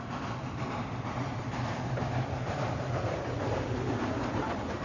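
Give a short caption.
Western Maryland Scenic Railroad 1309, an ex-Chesapeake & Ohio 2-6-6-2 articulated steam locomotive, working hard with a rapid, steady beat of exhaust chuffs that grows louder as it approaches and is loudest as it passes.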